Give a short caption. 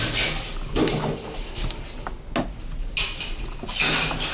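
Handling noise of fingers pressing and shifting on a laptop motherboard: scattered soft rustles and light knocks.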